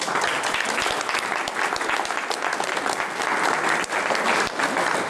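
Audience applauding, breaking out suddenly right after the speaker's closing thanks and holding steady as a dense patter of many hands clapping.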